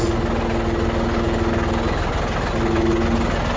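Compact tractor engine running steadily under load, with a steady hydraulic whine that comes on twice as the front-loader bucket is raised: once for about two seconds, then again briefly about two and a half seconds in.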